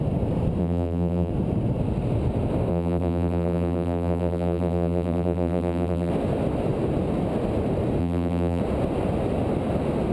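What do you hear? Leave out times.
Steady loud rumble of wind buffeting the GoPro microphone, mixed with the roll of longboard wheels on asphalt during a fast downhill run.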